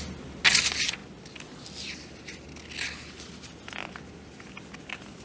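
Handling noise at a lectern: a short, louder rustle about half a second in, then faint scattered rustles and scrapes.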